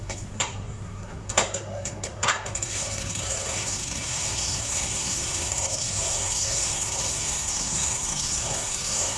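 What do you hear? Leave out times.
Spring starter being wound with its hand crank: a few separate clicks.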